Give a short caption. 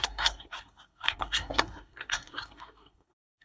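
Two guinea pigs biting into and chewing a hand-held strawberry. The chewing is quick and crunchy, and comes in about six bursts of rapid bites separated by short pauses.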